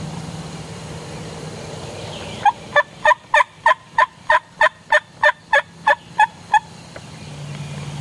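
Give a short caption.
Wild turkey yelping.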